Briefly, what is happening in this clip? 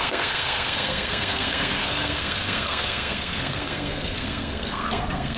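Dry rice grains rustling and pouring as a hand scoops them from a plastic bag into a glass cup. There is a steady grainy hiss that fades off.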